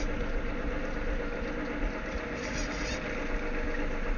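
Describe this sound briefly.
A Daiwa Seaborg 200JL-DH electric fishing reel's motor winding in line.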